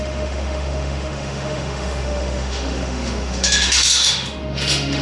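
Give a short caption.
Holstein cows mooing.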